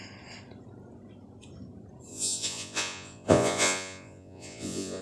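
Cooked rice being served onto a stainless steel plate: soft scrapes and clinks from the serving spoon, with one sharp metallic clink about three and a half seconds in.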